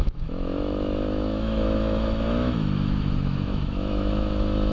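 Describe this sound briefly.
Husqvarna dirt bike engine heard from the rider's seat, revving up and down repeatedly through the gears over a steady rushing noise.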